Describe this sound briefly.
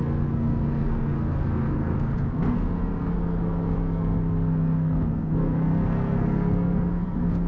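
Straight-piped Jeep SRT V8 exhaust droning loudly at freeway cruise, heard from inside the cabin.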